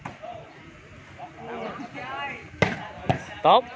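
Volleyball struck by hand: a faint hit just after the start, then two sharp slaps about half a second apart near the end.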